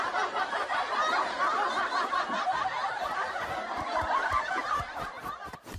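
People chuckling and snickering, a busy jumble of laughter that thins out near the end, where a few short knocks are heard.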